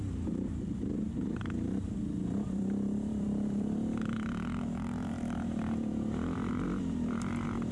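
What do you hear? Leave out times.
CFMoto 850 XC ATV engine running under changing throttle on a rough dirt climb, its pitch rising and falling as the rider opens and closes the throttle.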